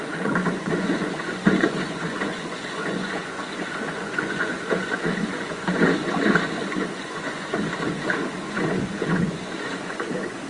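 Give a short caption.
Water rushing and splashing along the hull of a small sailing dinghy under way, with irregular slaps of waves against the bow.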